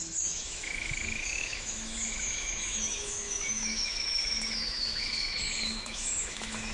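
A chorus of frogs calling in wet forest: many short high calls that fall in pitch, over a longer call repeating about once a second.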